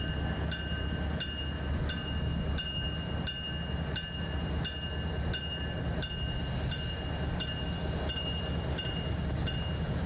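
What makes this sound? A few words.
crossing bell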